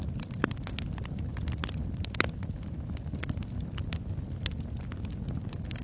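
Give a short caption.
Crackling fireplace: a steady low rumble of flames with irregular sharp pops and snaps, a few louder than the rest.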